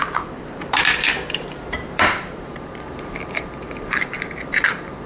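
Raw eggs being cracked and their shells broken open over a mixing bowl: a series of sharp taps and cracks, the loudest about two seconds in.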